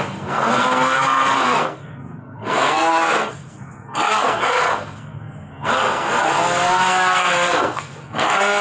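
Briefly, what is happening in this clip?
Feilun FT009 RC racing boat's electric motor whining in repeated bursts of throttle, its pitch rising and falling with each burst as the propeller churns the water.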